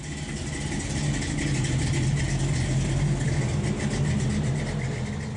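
An engine idling steadily with an even pulse. It fades in at the start and fades out near the end.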